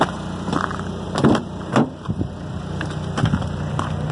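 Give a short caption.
Handling clicks and knocks as a small SUV's rear passenger door is unlatched and swung open.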